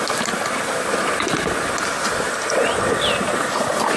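Outdoor ambience as horses walk through grassy bush: a few scattered soft clicks and knocks from hooves and tack over a steady faint hiss, with two short whistled glides about three seconds in.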